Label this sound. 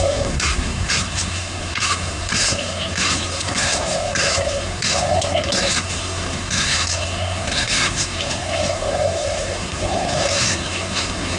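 boti blade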